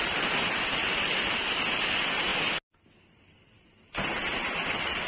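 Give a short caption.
Pressure cooker whistling: steam hissing loudly out past the weight valve with a shrill high whistle, the sign that the cooker has come up to pressure with the potatoes boiling inside.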